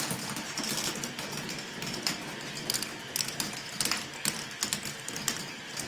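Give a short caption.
K'nex ball machine running: plastic balls clicking and clattering along plastic tracks and elements, over the steady whirr of the motor-driven lifts.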